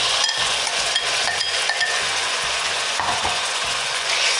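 Marinated pork cubes and marinade sizzling in hot olive oil with onion in a stainless-steel pot, while being stirred. Several light knocks against the pot, some leaving a short metallic ring, are spread through the sizzle.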